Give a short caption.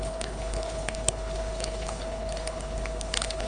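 Crust of a freshly baked loaf of bread crackling as it cools (the 'singing' of bread): sparse, irregular small sharp clicks and pops, over a steady background hum.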